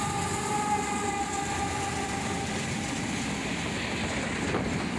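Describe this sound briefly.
Freight cars (tank cars, centerbeam flatcars and covered hoppers) rolling steadily past, their steel wheels clacking over the rail joints in a continuous rumble.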